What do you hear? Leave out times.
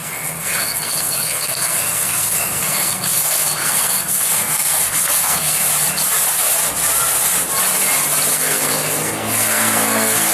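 Paint roller on an extension pole rolling No Drop waterproof coating up and down a plastered wall: a sticky, rasping swish that swells and fades with each stroke, over and over.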